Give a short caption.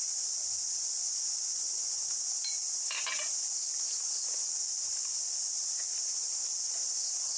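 Steady high-pitched drone of insects.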